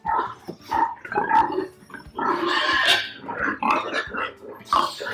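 Pigs grunting in a run of short, irregular calls, with one longer, louder call about halfway through.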